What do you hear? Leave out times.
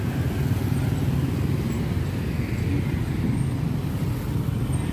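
Road traffic: motor vehicles running and passing by, a steady rumble with engine notes slowly rising and falling.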